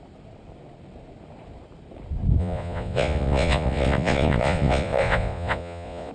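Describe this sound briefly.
Paintball play: groups of sharp pops and snaps with rustling movement.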